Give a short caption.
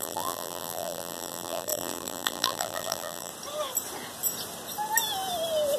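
Birds calling: several short gliding calls.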